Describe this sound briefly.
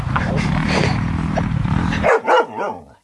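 A dog barking.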